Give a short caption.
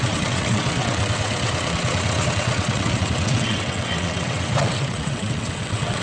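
Motorcycle engines running amid busy street noise and indistinct voices of a crowd.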